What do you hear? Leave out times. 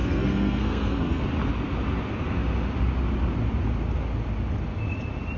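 City street traffic.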